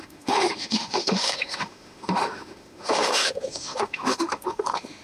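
Hands opening a cardboard mailing box and its paper packaging: irregular crackling and rustling in short bursts.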